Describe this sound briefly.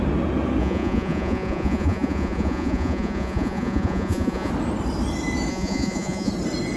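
Metro train running into an underground station: a steady rumble of wheels on rail fills the platform.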